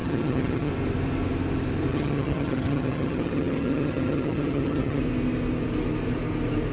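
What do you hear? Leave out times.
Bobcat skid-steer loader engine running steadily with a low hum.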